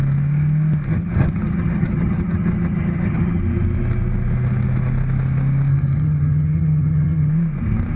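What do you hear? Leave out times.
Kawasaki GTR1400's inline-four engine pulling up a mountain road.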